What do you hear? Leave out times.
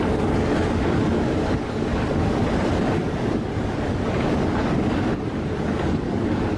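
Wind rushing over the microphone at the open cab window of a diesel locomotive running at speed, over the steady running noise of the train on the track.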